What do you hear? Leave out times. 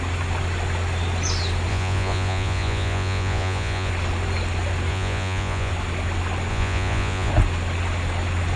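A river boat's motor runs with a steady low hum under the rush of water and wind.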